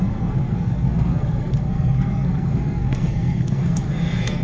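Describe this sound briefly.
A steady low hum.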